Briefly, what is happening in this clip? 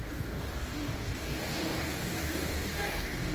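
A motor vehicle passing on the street.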